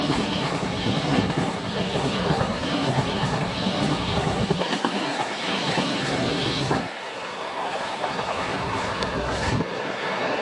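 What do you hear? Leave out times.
WDP4 diesel locomotive's 16-cylinder two-stroke engine running hard as it climbs a gradient and passes close.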